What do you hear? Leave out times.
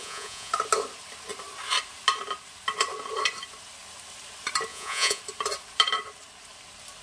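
Boiled chana dal being scraped out of a pot with a spoon and dropped into a metal kadai of fried, spiced vegetables.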